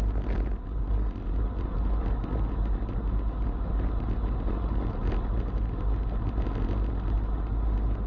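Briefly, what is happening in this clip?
Wind buffeting the microphone of a bike-mounted action camera on a road bike at about 45 km/h: a steady, loud low rumble with road noise mixed in.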